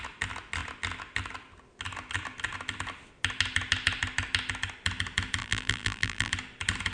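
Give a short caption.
Typing on a GMMK TKL mechanical keyboard fitted with lubed and filmed Gateron Yellow linear switches and PBT keycaps.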